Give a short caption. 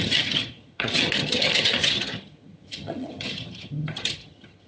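Domino tiles clattering and clicking against each other and the table.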